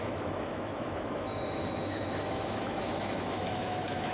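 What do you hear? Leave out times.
IGV hydraulic elevator running with the car in motion: a steady mechanical hum.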